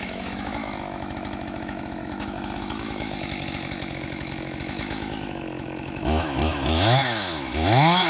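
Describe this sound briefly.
Chainsaw running quietly.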